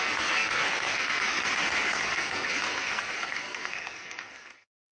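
Crowd applause: dense clapping that tapers off and then cuts off abruptly near the end.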